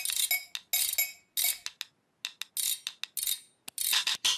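Kitchen spoons struck and clattered over and over, a quick uneven run of sharp clinking taps, several a second, with a bright ring.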